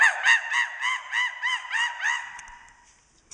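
A woman imitating a monkey call with her voice: a run of about a dozen hooting whoops that climb in pitch at first, then repeat about four a second before stopping about two and a half seconds in.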